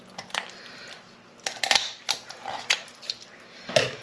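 Kitchen shears snipping through the backbone of a raw whole chicken: a series of sharp snips and crunches as the blades cut through bone, the loudest about two seconds in. Near the end the shears are set down on the worktop with a knock.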